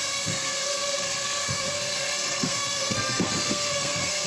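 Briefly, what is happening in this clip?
Homemade quadcopter's motors and propellers whirring steadily as it hovers, the pitch wavering slightly as the controller corrects it, with irregular low gusts of buffeting.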